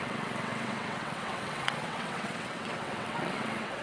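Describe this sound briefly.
Motorcycle and tricycle traffic heard from a moving vehicle: a steady engine hum under road noise.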